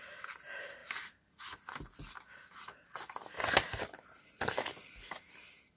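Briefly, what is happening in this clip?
Soft scrubbing and rustling as a foam ink-blending tool is rubbed along the edges of a paper envelope and dabbed on an ink pad.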